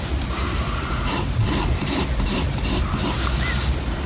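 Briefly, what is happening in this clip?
Pencil scratching on paper in faint, short repeated strokes as a drawing is sketched.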